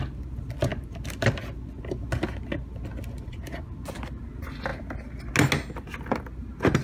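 Hands handling hard plastic battery boxes and wiring: a run of small clicks and rattles, with a few sharper knocks about five and a half and six and a half seconds in.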